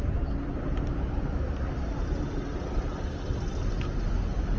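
Steady low outdoor rumble with no distinct event, and a faint steady hum running through it.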